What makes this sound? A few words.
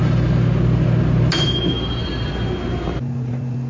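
microwave oven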